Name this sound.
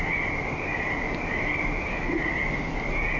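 frog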